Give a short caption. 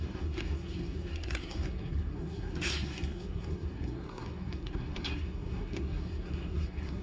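Boiled crawfish being eaten up close: small crunches and cracks of shells pulled apart and chewing mouth sounds.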